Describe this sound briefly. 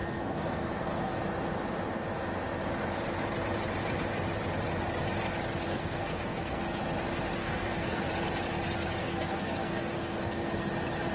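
Diesel locomotive engine running steadily with a droning hum, heard in two edited clips.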